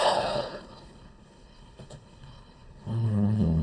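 A man's breathy exhale like a sigh at the start, a faint click about two seconds in, and a steady hummed "mmm" in the last second.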